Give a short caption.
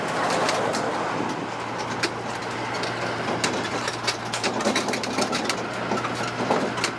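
Tourist road train driving along, its engine running with a steady low hum while the open carriage rattles and clicks.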